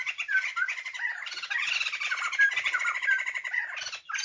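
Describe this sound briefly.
A pair of white-crested laughingthrushes calling together in loud bursts of rapid, repeated notes.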